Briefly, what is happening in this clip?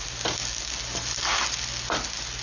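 Instant noodle cake with ham, mushroom and egg sizzling steadily in a nonstick frying pan.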